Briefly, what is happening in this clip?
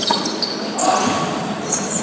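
Basketball game in an echoing sports hall: a ball bouncing on the wooden court, with players' scattered shouted calls between the bounces.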